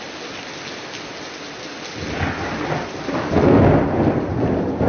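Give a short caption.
Torrential rain mixed with hail hissing and pattering steadily.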